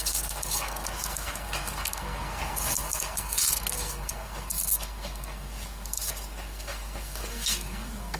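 Light clicks and rustles of a hand dropping dried bay leaves and spices into a clay pot and arranging them, with a cluster of sharper clicks about three to four seconds in and a short louder sound near the end.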